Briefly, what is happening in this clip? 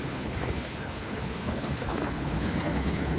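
Boat running at speed on quad Mercury 600 V12 outboards: a steady low engine rumble under rushing water from the wake and heavy wind buffeting on the microphone.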